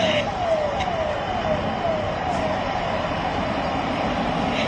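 A motorcade escort siren gives a fast repeating falling wail, about two sweeps a second, that fades partway through and comes back near the end. Under it is the steady noise of approaching vehicles.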